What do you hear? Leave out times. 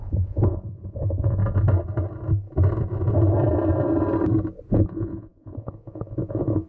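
Muffled underwater scraping and rumbling of a perforated stainless-steel sand scoop digging into a lake bed, heard from a camera mounted on the scoop.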